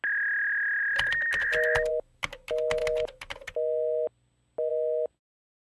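Telephone tones: steady single tones, then a quick run of clicks like keys being pressed, then a busy signal beeping four times, about once a second.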